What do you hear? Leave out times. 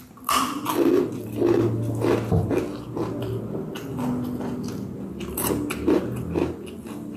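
Close-up eating sounds of a person chewing soft string hoppers (idiyappam) with curry: wet chewing, lip smacks and clicks.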